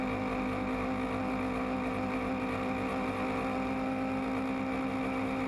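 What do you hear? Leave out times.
DJI Phantom quadcopter's motors and propellers whining steadily in flight, one constant pitched hum that holds the same pitch throughout, as picked up by the camera riding on the drone.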